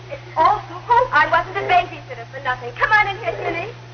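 People speaking, words indistinct, over a steady low hum.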